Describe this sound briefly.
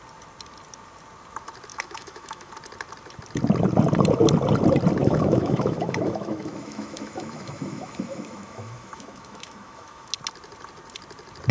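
Scuba regulator exhaust bubbles heard underwater.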